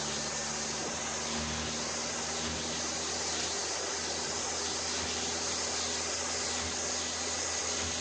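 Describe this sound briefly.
A vehicle's engine running steadily at low speed, with wind and road noise.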